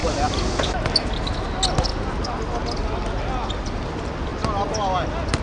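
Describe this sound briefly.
A football being kicked and bouncing on artificial turf: several short, sharp knocks scattered through, with shouting voices in between.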